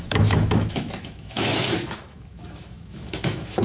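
Cardboard package being handled and opened on a table: a run of knocks and taps, then a short loud rush of noise about halfway through, and more small knocks near the end.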